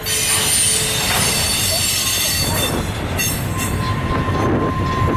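Double-stack container train's well cars rolling past, the steel wheels squealing in several thin high tones over the low rumble of the cars. The squeal dips for a moment at the start, and a single steadier squeal tone sounds for about a second near the middle.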